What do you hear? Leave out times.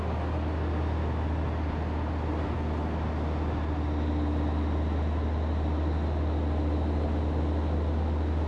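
Peterbilt cabover semi truck's Caterpillar diesel engine running steadily under way, a deep drone with road noise.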